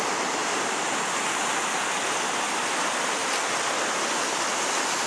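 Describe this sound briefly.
Small waves breaking and washing in over the sand in the shallows.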